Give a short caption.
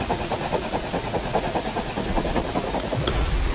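Bulow X750 fountain pen nib scratching across grid paper in short, irregular strokes as words and loops are written, with a few louder scrapes.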